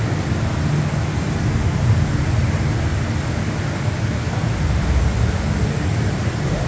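Steady rush of a tall man-made waterfall, several streams of water falling down a plant-covered wall.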